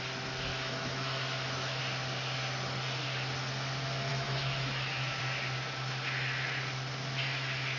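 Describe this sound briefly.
Vacuum cleaner running steadily with its nozzle drawn through a long-haired cat's fur, grooming her; the steady motor hum sits under a suction hiss that swells and fades as the nozzle moves over the coat.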